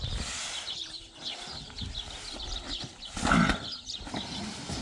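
Heavy sacks of cement being handled off a pickup's tailgate onto a pile, with a dull thump about three and a half seconds in. Faint high chirping throughout.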